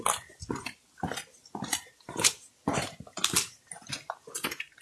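Footsteps crunching on a gritty sand path, about two steps a second at a walking pace, faint.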